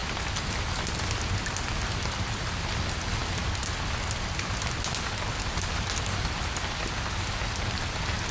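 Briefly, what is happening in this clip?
Steady rain falling and pattering on surfaces, with scattered sharp ticks and pops throughout and a low steady rumble underneath.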